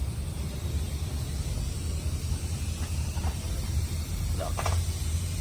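Steady tire-shop background noise: a constant low hum under a broad hiss, with faint voices in the background.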